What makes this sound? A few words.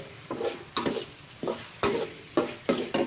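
wok stir-frying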